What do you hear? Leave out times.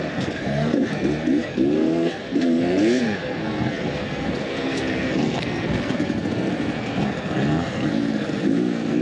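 Beta 300 X-Trainer two-stroke dirt bike engine being ridden off-road, its pitch rising and falling again and again as the throttle is opened and rolled off.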